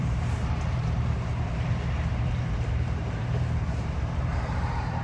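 Pickup truck's engine running with a steady low hum, heard from inside the cab as the truck rolls slowly.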